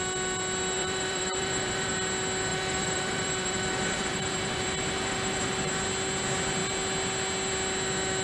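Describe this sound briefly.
Electric motor and propeller of an FMS Red Dragonfly radio-controlled model plane, heard from on board in flight: a steady whine with a haze of rushing air.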